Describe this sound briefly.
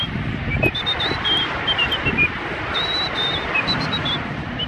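High, clear whistled notes in short tune-like phrases that step up and down in pitch.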